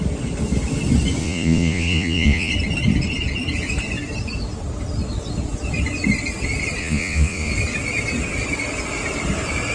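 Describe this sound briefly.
Merseyrail Class 507 electric train at a station platform giving a high, wavering metallic squeal in two long stretches. Later its traction motors whine, rising in pitch as it pulls away.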